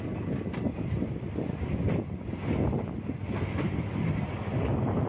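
Third-class railway carriage running over the tracks, its wheels clacking over rail joints and points, with a steady rumble and wind on the microphone.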